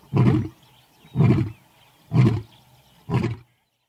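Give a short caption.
Male lion's roaring bout: three long, full roars.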